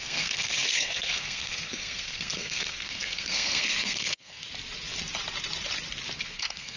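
Rustling and crackling of dry leaf litter, with many small crunches as someone moves and handles things on a forest floor; it cuts off abruptly about four and a half seconds in and picks up again.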